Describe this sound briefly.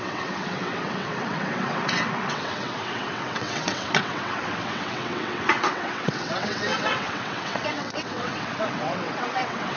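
Roadside street ambience: steady traffic noise and background voices, with scattered clinks of a serving spoon on steel pots.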